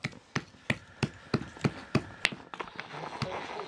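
A small adze chopping the outside of a wooden spoon blank held against a wooden stump: quick, sharp strikes of steel into wood, about three a second, in a steady rhythm.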